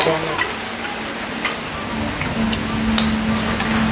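A few scattered light clicks of chopsticks and spoons against bowls and plates. A faint steady hum comes in about two and a half seconds in.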